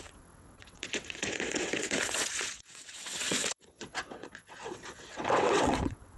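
Plastic mailer packaging being torn open and crinkled by hand, in several irregular bursts of rustling and tearing.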